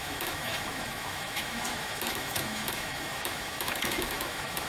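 Irregular light clicks and taps of small plastic and metal chainsaw parts being handled as a fuel line is pushed onto its fitting on a Poulan chainsaw. The sharpest click comes about four seconds in.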